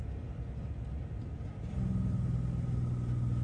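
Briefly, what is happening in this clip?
Truck engine and road noise on the move.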